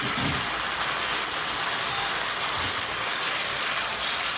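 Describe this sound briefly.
Chicken strips sizzling in an electric skillet: a steady, even hiss.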